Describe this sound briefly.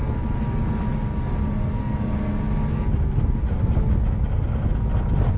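Snowmobile engine running at speed, with track and wind noise, heard from the rider's seat.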